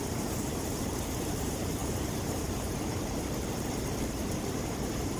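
Diesel truck engine idling steadily, a constant low rumble with no change in speed.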